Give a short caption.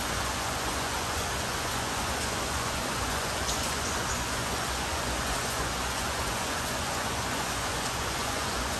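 Steady rain falling, an even hiss with a few faint ticks of drops.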